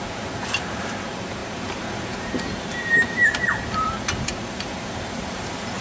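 Steady wind rumble on the microphone. About two and a half seconds in comes a short whistle-like tone that drops in pitch at its end, followed by a brief lower note and a few sharp clicks.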